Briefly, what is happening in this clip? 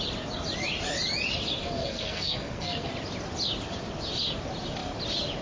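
Small songbirds chirping.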